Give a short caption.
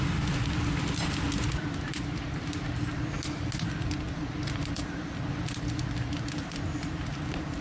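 Campfire crackling, with irregular sharp pops over a steady low rumble.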